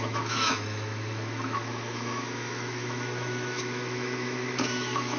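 Electric centrifugal juicer running with a steady hum as fruit is pressed down its feed chute with the pusher, with a few short clicks.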